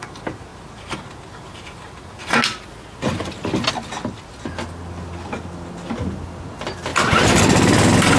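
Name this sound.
lawn mower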